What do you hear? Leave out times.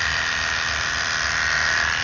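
Electric hair clippers running with a steady high buzz, its pitch wavering slightly, as they shave a scalp's donor area close.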